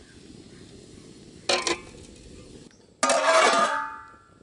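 A steel bowl is set down on a metal ring inside an aluminium pot of water with a short knock. Then an aluminium lid is put on the pot with a loud metallic clang that rings briefly before fading. A low steady background noise runs underneath.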